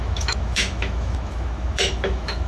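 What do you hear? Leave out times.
Click-type torque wrench clicking as it tightens cylinder head bolts to the first-stage 55 foot-pounds.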